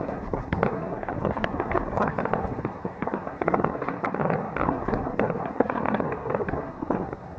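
Aerial fireworks shells bursting in quick succession: a dense barrage of sharp cracks and bangs with crackling in between.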